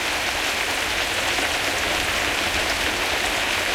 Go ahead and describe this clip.
Reprocessed recording from 2018. Moderate rain recorded in attic. Shingled roof. Discovered mic bump at approx 17-18 secs.